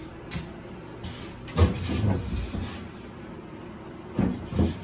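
Plywood hatch lid being lifted out of the quarter berth top and handled: a wooden knock with a second of rubbing after it, then two short wooden knocks near the end.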